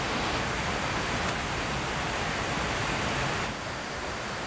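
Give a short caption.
Steady, even rushing noise throughout.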